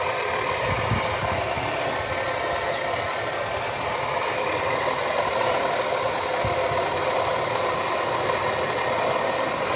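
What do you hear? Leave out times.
Radio-controlled model Cat 336D excavator and dump truck running as the excavator digs.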